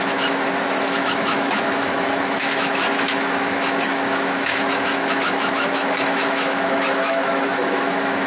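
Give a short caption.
Scattered metallic clinks and knocks from hands and tools working an engine down from a hydraulic engine hoist into the engine bay, over a steady hum.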